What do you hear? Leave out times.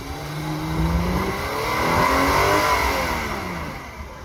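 Volvo XC90 SUV engine revving as it pulls through snow.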